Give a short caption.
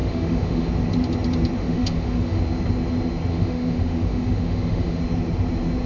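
Twin turboprop engines and propellers of an ATR 72-500 running steadily, heard inside the cockpit as a drone with a steady low hum of several tones.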